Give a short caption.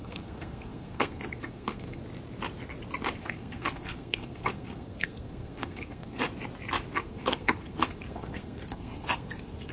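Close-miked chewing of curry rice and kimchi, with the crunch of the kimchi and many short, wet mouth clicks.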